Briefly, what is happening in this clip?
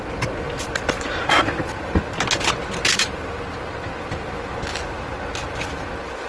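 Scattered light clicks and taps of plastic laptop parts and cables being handled during reassembly.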